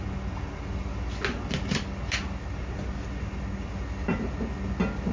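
A few sharp clicks and light knocks from handling a cooking-oil bottle and frying pan on a gas stove: a quick run of four about one and a half seconds in, then three more, spaced out, near the end. A steady low hum runs underneath.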